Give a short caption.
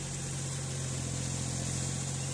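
John Deere 5045 tractor's diesel engine running steadily as the tractor drives at an even pace.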